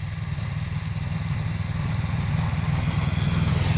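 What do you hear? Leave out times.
Small engine of a Barbos tracked motorized towing dog running at a steady, even pitch, growing gradually louder as the machine comes closer across the ice.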